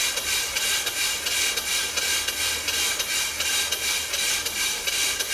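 Model steeple steam engine running on compressed air: a steady, hissing exhaust chuff in a quick, even beat.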